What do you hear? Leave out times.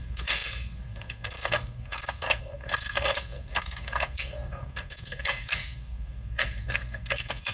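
Torque wrench clicking as the anchor bolts of a fuel-injector tool are tightened to 7 ft-lb.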